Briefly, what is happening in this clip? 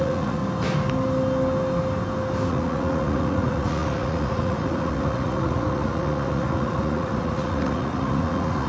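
Automatic tunnel car wash at work: a steady rush of water spray and spinning cloth brushes over a constant machinery hum.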